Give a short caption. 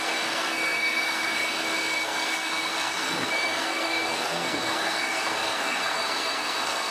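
Hoover Heavy Duty BrushVac S1137 handheld vacuum cleaner running steadily with a high motor whine and a lower hum that drops in and out, plus a few light knocks as it is moved about. Its brush bar stops when pressed against the sofa, which the owner puts down to the drive belt needing replacement.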